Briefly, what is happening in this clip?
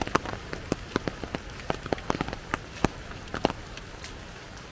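Raindrops ticking irregularly on a surface over a low steady rumble.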